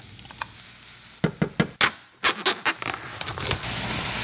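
Several sharp knocks and clatters of kitchen utensils, then ground turkey dropping into a hot frying pan and starting to sizzle steadily near the end.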